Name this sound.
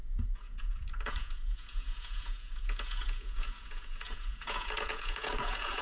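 footsteps in brush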